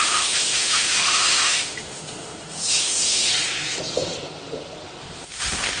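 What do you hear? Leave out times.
Water running from a tap in several bursts, switched on and off.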